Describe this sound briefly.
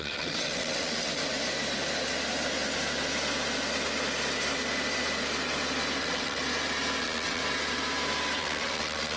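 TYM compact tractor's diesel engine running steadily while pulling a land plane across gravel.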